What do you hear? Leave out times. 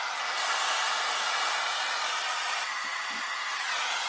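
Propane torch flame burning with a steady hiss, heating a soldered rifle sight base to melt off the excess solder.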